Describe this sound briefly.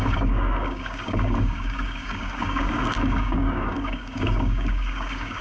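Rowing shell under way.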